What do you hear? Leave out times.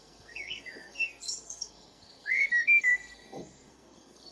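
Male common blackbird (Turdus merula) singing: about a dozen short, fluty warbled phrases, each running into higher, thinner twittering notes.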